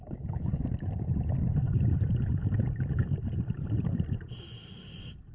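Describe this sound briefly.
Underwater sound of a scuba diver breathing through a regulator.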